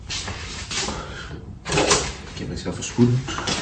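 A brief murmur of speech about three seconds in, with a few faint handling noises.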